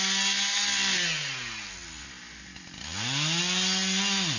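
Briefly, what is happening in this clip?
Husqvarna 395 two-stroke chainsaw cutting rubberwood logs. The engine is revved up to full throttle and drops back to idle again and again, with quieter idling stretches between cuts.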